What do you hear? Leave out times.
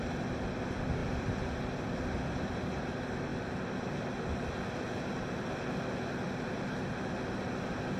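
Combine harvester running steadily, a constant engine drone with an even, unchanging hum.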